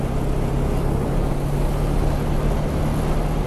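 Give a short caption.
Motorcycle engine running steadily at cruising speed, mixed with wind and road noise.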